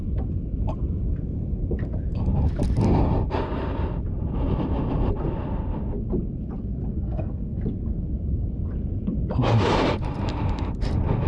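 Wind rumble and water noise around a small open boat at sea, with two louder, short noisy bursts: one about three seconds in and one about nine and a half seconds in.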